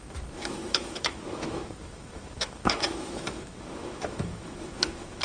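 Scattered light clicks and taps as an old brake pad is pried and wiggled back and forth with a flathead screwdriver to work it out of the front brake caliper of a Mercedes C300 W205 with the Sport Brake Package.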